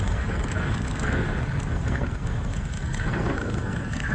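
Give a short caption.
Wind rushing over a GoPro's microphone on a fast road-bike descent, mixed with the hum of the tyres on asphalt. There are a few short clicks along the way.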